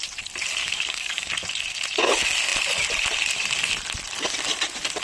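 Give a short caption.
Small onions and green chillies frying in hot oil in an aluminium pot, sizzling steadily.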